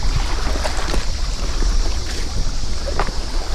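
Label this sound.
footsteps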